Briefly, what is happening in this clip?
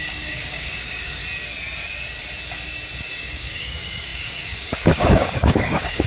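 Blade CX Scout coaxial micro RC helicopter's small electric motors and rotors whining steadily while it hovers.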